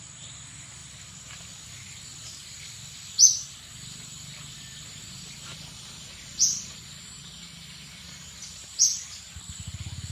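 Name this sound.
bird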